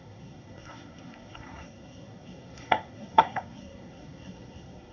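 A few sharp knocks, one about three seconds in and two more close together just after, as a woven bamboo basket is gripped and handled. A faint high chirring in short repeated pulses runs underneath.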